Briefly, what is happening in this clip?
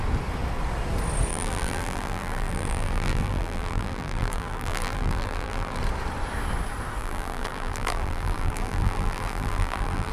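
Wind buffeting the microphone of a helmet-mounted camera on a road bike riding into a headwind.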